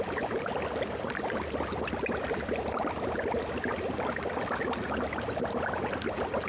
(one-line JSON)
{"title": "heinerscheid, cornelyshaff, brewery - heinerscheid, cornelyshaff, fermentation", "date": "2011-09-12 17:57:00", "description": "Now we are in the cellar of the building were the freshly brewed beer is filled in several tanks and proceeds the alcoholic fermentation process. Listen to the the sound of the fermentation process.\nHeinerscheid, Cornelyshaff, Brauerei, Fermentation\nJetzt sind wir im Keller des Gebäudes, wo das frisch gebraute Bier in einige Tanks gefüllt wird und der alkoholische Fermentationsvorgang durchgeführt wird. Lauscht auf das Geräusch des Fermentationsvorganges.\nHeinerscheid, Cornelyshaff, fermentation\nNous sommes maintenant dans la cave du bâtiment où la bière fraîchement brassée est remplie dans diverses cuves et où se produit le processus de fermentation. Écoutons le bruit du processus de fermentation.", "latitude": "50.10", "longitude": "6.09", "altitude": "525", "timezone": "Europe/Luxembourg"}